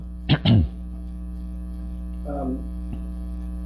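A man with a cold clearing his throat twice in the first second, over a steady electrical mains hum that carries on after it.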